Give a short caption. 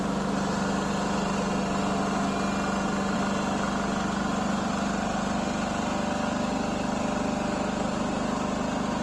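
Salsco mini asphalt paver's engine running at a steady speed, a constant engine hum, as the machine lays asphalt.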